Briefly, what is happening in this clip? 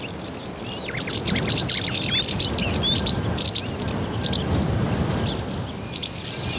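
Small songbirds chirping and singing, many short high calls that come and go, over a faint steady background hiss.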